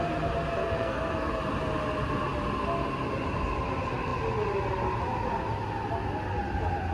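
JR East E233-series and E231-series electric commuter train braking into a station: the traction motors and inverters whine, their pitch slowly falling as the train slows, over steady wheel-on-rail noise.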